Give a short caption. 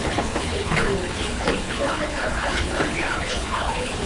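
Light clicks and knocks of small objects being handled.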